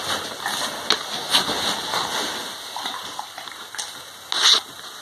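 Dogs mouthing and scuffling on a bed, with wet, sloppy mouth sounds, a few sharp clicks and a louder double click about four and a half seconds in.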